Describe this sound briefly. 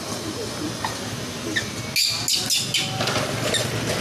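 Short, sharp high-pitched chirps in three quick clusters of three to five each, over a faint steady background.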